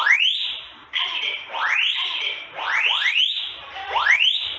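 Smoke-type detector of a specific small-facility automatic fire alarm system sounding its alarm after being set off with test smoke: a loud rising sweep tone repeated about once a second. The sweeps often come in overlapping pairs, as a second interlinked detector sounds along with it.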